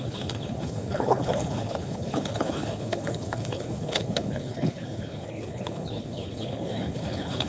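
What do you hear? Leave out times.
Water sloshing around an inflatable paddle board as it is paddled, with scattered sharp clicks and knocks from the fishing rod and reel being handled on the deck.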